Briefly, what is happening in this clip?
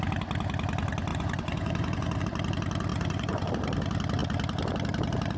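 Harley-Davidson Sportster Custom's air-cooled V-twin engine settling from a brief rev into a steady idle.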